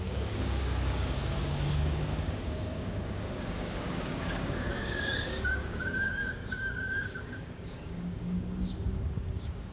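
Car traffic passing in a town street: a steady engine and tyre rumble that swells a second or two in, with a thin high squeal for a few seconds past the middle.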